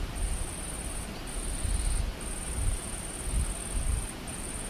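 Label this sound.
insect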